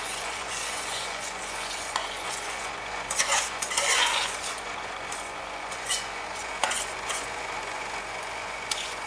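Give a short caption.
Two steel spatulas scraping, chopping and tapping on the steel cold plate of an ice cream roll machine, working red dragon fruit into the cream base, with clusters of quicker strokes. Underneath runs the steady hum of the machine's refrigeration unit.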